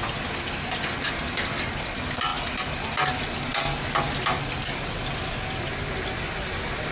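Chapli kababs sizzling and frying in oil on a large flat steel tawa. A metal spatula clinks and scrapes against the pan about eight times in the middle.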